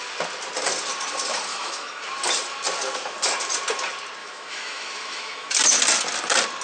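Hard plastic model-kit runners clicking and clattering against each other as they are handled and set down, with a louder burst of clatter about five and a half seconds in.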